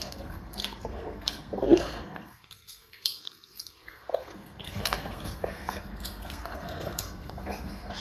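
A young child chewing a mouthful of food: a run of soft, wet mouth clicks and smacks, with a brief pause about two and a half seconds in.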